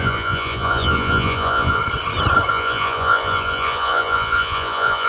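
Hand-turned stone quern grinding grain: the upper millstone rubbing round on the lower stone with a low, uneven rumble. A steady high drone runs behind it.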